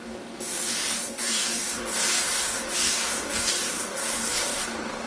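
Airbrush spraying in short bursts of hiss, starting and stopping many times as the trigger is worked.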